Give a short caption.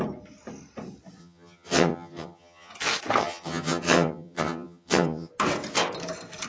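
Wires being pulled off their terminals inside an opened microwave oven: a string of irregular clicks, knocks and rattles of wire and connectors against the sheet-metal chassis.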